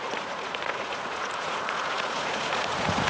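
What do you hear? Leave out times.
Bicycle tyres crunching over a gravel road, a steady gritty noise growing louder as the bike approaches, with a few light clicks.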